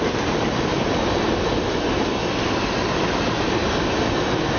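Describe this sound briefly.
BNSF manifest freight train's cars (covered hoppers, a gondola and tank cars) rolling past on steel wheels. There is a steady rail rumble with clickety-clack over the rail joints.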